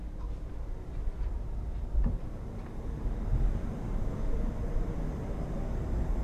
while windows are open, Maribor, Slovenia - doors, cafetera, clock
creaking doors, walk from east to west side